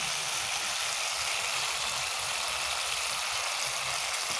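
Tomato and jaggery chutney frying in mustard oil in an iron kadai: a steady, even sizzle.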